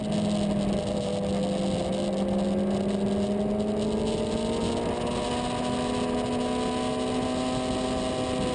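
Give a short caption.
Motorcycle engine running at steady, fairly high revs while riding through curves, its pitch creeping slowly upward, with wind rushing over the microphone.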